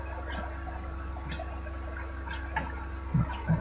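Steady electrical hum and hiss of a desktop recording setup, with scattered faint ticks and two short, louder soft knocks close together near the end.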